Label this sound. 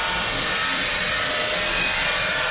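power tool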